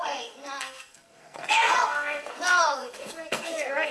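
Children's voices talking and calling out, speech only, with a few light clicks near the end.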